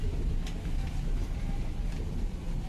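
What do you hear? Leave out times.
Wheeled carry-on suitcase rolling along a hard floor with a steady low rumble.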